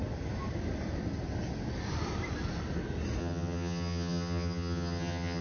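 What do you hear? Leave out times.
Freight cars of a manifest train rolling past at close range.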